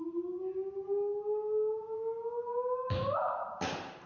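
A balloon squealing as air is let out through its stretched neck. One long tone climbs slowly, then leaps higher about three seconds in, and two sharp snaps follow near the end.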